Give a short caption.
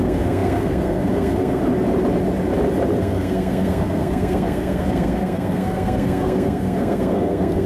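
CPTM Series 2000 electric multiple unit's traction equipment running: a steady electric whine made of several tones, whose pitch drifts slightly up and down, over train running noise.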